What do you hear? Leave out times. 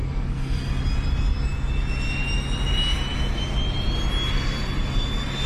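Lockheed C-130J Super Hercules's Rolls-Royce AE 2100 turboprop engine spooling up.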